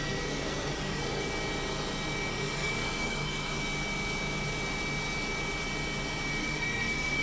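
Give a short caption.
Helicopter in flight heard from inside the cockpit: a steady engine and rotor drone with a high, constant whine over it.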